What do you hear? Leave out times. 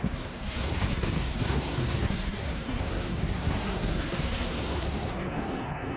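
Sea waves surging and breaking against boulders on a rocky shore, mixed with wind buffeting the microphone.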